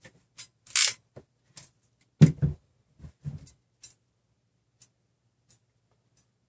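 Irregular clicks, scrapes and light knocks as a hand crimping tool and wires are handled on a tabletop while crimping connector pins onto wire ends, with a heavier knock about two and a half seconds in.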